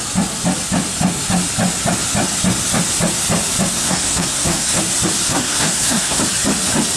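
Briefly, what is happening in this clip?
GWR Large Prairie 2-6-2 tank locomotive no. 5199 working a train.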